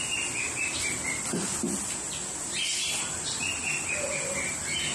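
A bird singing: a short harsh note followed by a falling run of short whistled notes, repeated about every three and a half seconds. Two soft knocks come about one and a half seconds in.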